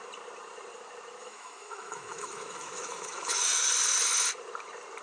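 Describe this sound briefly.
Scuba diver breathing through a regulator underwater.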